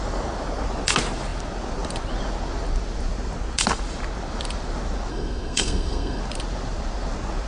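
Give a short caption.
Air pistol firing .177 pellets.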